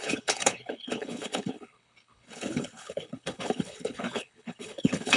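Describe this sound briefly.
Cardboard box and packing being handled and rustled while a power tool is unpacked: irregular scraping and crinkling in several spells, with short pauses.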